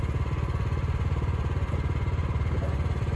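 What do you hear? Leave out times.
The 9.5 horsepower Kohler gasoline engine of a Wood-Mizer LX25 band sawmill running steadily at an even pitch and level.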